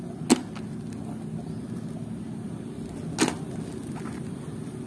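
Muddy plastic toy animals being handled and pulled off a wooden board: two sharp knocks about three seconds apart, over steady low background noise.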